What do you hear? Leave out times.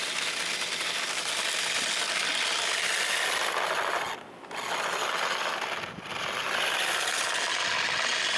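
A toy remote-control Corvette Z06 (New Bright) driving on asphalt: its small electric motor and gears run hard, rising and falling in pitch as it speeds up and slows down.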